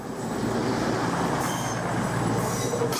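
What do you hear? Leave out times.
A train moving along the rails, with a continuous rumble and steady low hum and its wheels squealing briefly on the track several times.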